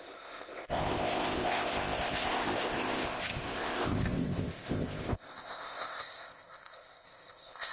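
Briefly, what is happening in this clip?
A snowboard sliding and scraping over packed snow, with wind rushing over the microphone.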